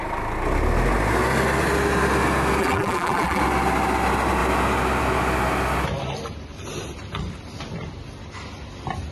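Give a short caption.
Tractor engine running steadily with a tractor-drawn lavender harvester working behind it.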